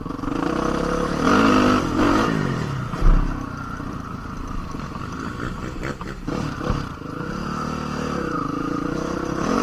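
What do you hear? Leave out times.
Honda CRF450 dirt bike's single-cylinder four-stroke engine revving up and down again and again as it is ridden over rough ground, with sharp knocks.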